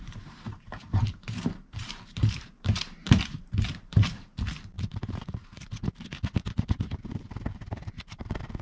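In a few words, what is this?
spoon stirring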